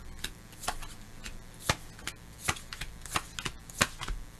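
Tarot cards being drawn off a deck, flipped and laid down on the spread: a string of short, sharp card clicks and slaps at an uneven pace, two or three a second.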